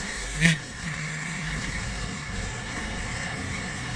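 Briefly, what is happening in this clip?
Motorcycle engine heard from the bike itself, its note climbing and dropping back several times as the rider works the throttle and gears through the bends, with wind rushing over the microphone.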